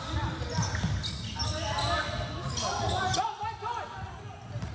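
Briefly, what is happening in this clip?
A basketball dribbled and bouncing on a hardwood gym floor, with players' voices calling out over it, echoing in a large gymnasium.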